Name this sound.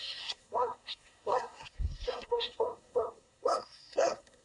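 puppy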